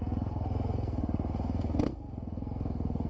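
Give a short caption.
A KTM dirt bike engine running with constantly changing throttle, with frequent sharp knocks and rattles as the bike bounces over rough trail.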